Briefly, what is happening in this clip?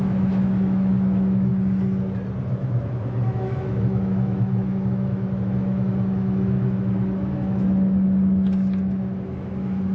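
Comeng electric train heard from inside, at the gangway between cars.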